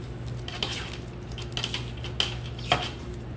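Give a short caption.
Cloth automotive harness tape being wrapped by hand around a wire bundle: scattered small clicks and rustles as the tape peels off the roll and is pulled around, over a steady low hum.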